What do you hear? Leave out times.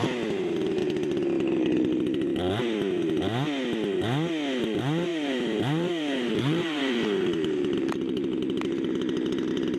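Baumr-AG 62cc two-stroke chainsaw warming up after a cold start: idling with repeated quick throttle blips, the revs rising and falling in clusters.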